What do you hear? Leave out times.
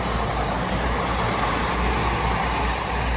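East Midlands Railway Class 222 Meridian diesel multiple unit passing, with the rumble of its underfloor diesel engines and its wheels on the rails.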